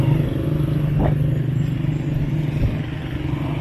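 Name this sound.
motorcycle engine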